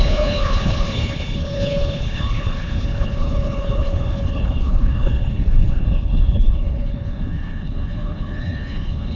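The 64 mm electric ducted fans of radio-controlled F/A-18 jets whining as they fly past. The pitch falls just after the start and rises again near the end.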